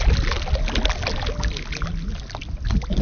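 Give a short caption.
Small lake waves lapping and splashing against a stony shore, with wind rumbling on the microphone.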